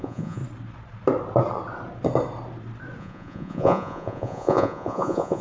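A hand mixing a minced meat and flour filling in a metal pot, with several sharp knocks against the pot and a run of quicker, smaller ones near the end.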